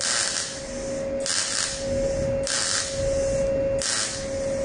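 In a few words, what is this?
MIG welder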